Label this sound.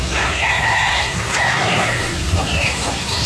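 rooster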